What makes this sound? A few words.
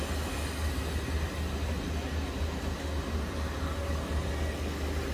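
train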